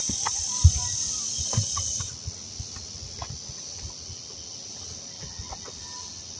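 Steady high-pitched chorus of insects, which drops quieter about two seconds in, with faint scattered clicks and rustles of a tarot deck being handled and shuffled.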